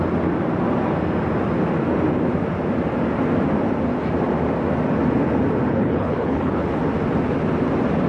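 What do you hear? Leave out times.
Low-flying helicopters: loud, steady rotor and engine noise with a fast flutter.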